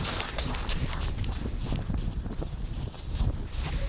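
Wind blowing hard on the microphone, a steady low rumble, with a string of footsteps on snow-covered river ice.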